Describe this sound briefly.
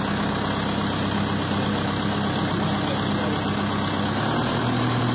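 Deutz-Fahr tractor's diesel engine running steadily.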